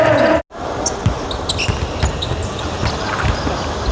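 Basketball bounced on a hardwood court: faint, short, irregular bounces over low arena hubbub. They follow a sudden break under a second in, where a louder voice cuts off into a moment of silence.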